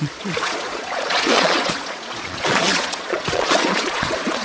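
Shallow creek water sloshing and splashing as someone moves through it, in uneven swells.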